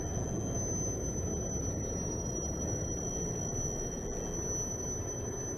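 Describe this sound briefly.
Steady low rushing rumble of a strong blast of wind, with a thin high whine held over it.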